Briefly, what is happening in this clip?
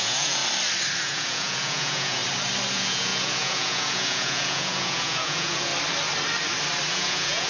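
A two-stroke chainsaw running and cutting wood, its pitch rising and falling again and again with the throttle.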